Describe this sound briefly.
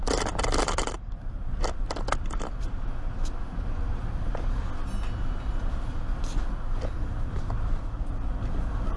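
A London double-decker bus in motion, heard from its upper deck: a steady low engine rumble with road noise and body rattles.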